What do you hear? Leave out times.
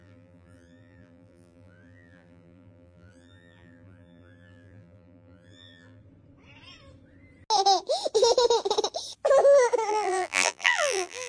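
Kittens mewing.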